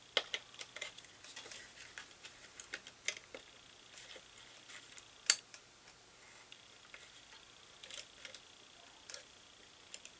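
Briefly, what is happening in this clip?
Irregular small clicks and ticks of hands fitting terminals and wire leads inside a tube tester's chassis, small metal parts knocking as the leads are clamped on. A low steady hum runs underneath.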